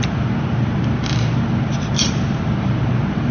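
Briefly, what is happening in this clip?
Plastic parts of a Bandai Figure-rise Standard Ultraman B-Type model kit being handled: a few small clicks and knocks.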